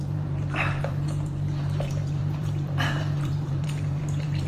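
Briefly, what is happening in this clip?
Close-miked eating sounds: wet chewing and smacking with scattered short crackles of cooked lobster shell and meat being pulled apart by hand, over a steady low hum.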